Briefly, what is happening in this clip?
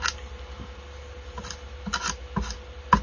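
Irregular light clicks and scratches of a plastic welding iron's tip scraping and tapping against a plastic office-chair armrest as the broken joint is worked, over a faint steady hum.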